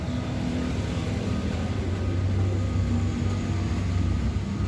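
Steady low motor rumble, like an engine running.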